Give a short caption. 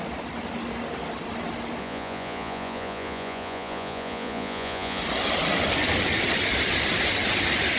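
Shinkansen high-speed trains passing through a station without stopping.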